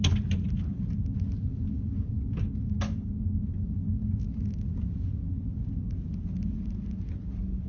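Steady low rumble and hum of background machinery aboard a ship, with a few faint clicks and one sharper click about two and a half seconds in.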